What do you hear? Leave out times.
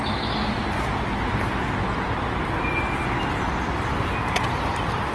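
Steady outdoor background rumble, with a few faint bird chirps.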